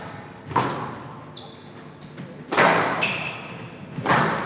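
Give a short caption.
Squash rally on a glass court.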